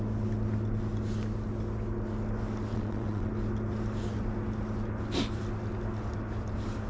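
Boat engine running steadily: a low hum with a couple of steady tones above it. A short sharp sound about five seconds in.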